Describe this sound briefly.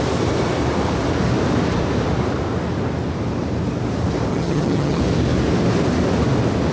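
Steady wash of ocean surf, swelling and easing slowly.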